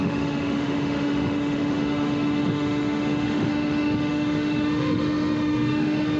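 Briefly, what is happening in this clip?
Lotus Emira's supercharged 3.5-litre V6 under full-throttle acceleration through a six-speed manual, heard from inside the cabin.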